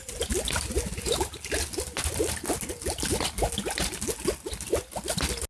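Water from an underground spring welling up into a flooded pool, bubbling with quick, irregular small plops and gurgles. The sound cuts off suddenly about a second before the end.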